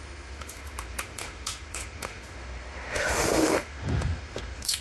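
Wooden spoon scraping and tapping sambal out of a small plastic cup onto a bowl of bakso, a string of sharp clicks. About three seconds in comes a louder, longer rushing noise, with a last click near the end.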